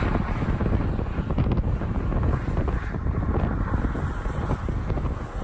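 Lifted GMC Sierra pickup doing donuts, its engine running hard and its rear tyres spinning on asphalt. Wind buffets the microphone.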